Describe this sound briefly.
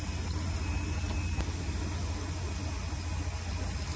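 Fishing boat's engine running with a steady low drone.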